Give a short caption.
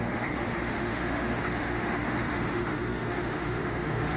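VST Shakti MT 270 27 hp tractor engine running steadily at working speed, with the continuous loud mechanical noise of the attached implement it is driving.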